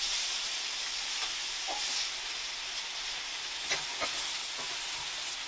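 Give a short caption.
Pork kimchi stir-fry sizzling steadily on a hot teppan griddle, a continuous high hiss.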